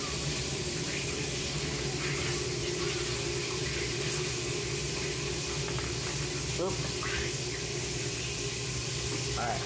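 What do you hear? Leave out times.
Dishwasher running, a steady rush of spraying water over a low, even hum of its motor. A few light clicks of plastic Lego Technic pieces being handled.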